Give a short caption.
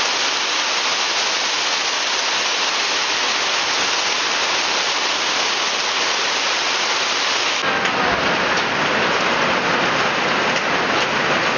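Heavy rain pouring off tarpaulin awnings and splashing onto wet pavement and a parked scooter, a dense, steady hiss of water.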